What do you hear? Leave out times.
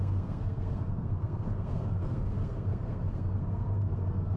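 Loud road rumble of a vehicle following a fire tanker truck.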